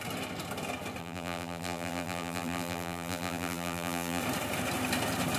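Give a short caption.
Fiat Ghazi 65 hp tractor engine running under load while its front-mounted reaper cuts standing wheat.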